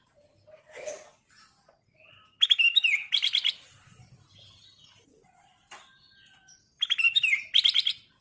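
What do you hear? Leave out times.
Ruby-throated bulbul (kutilang emas) singing.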